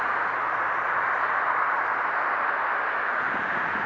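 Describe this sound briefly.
Electric passenger train running along the line in the distance: a steady rushing noise.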